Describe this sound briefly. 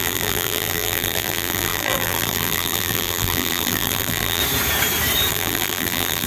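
Hands shaping dumpling dough in an aluminium pot.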